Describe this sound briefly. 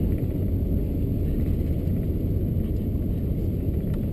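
Cabin noise inside an Airbus A380-861 at takeoff thrust as it lifts off and climbs.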